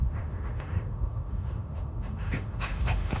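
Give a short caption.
Schipperke dogs panting as they play.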